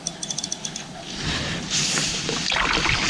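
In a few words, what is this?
kayak water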